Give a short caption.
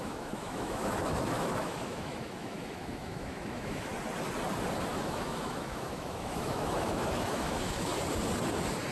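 Small waves breaking and washing up a sandy beach.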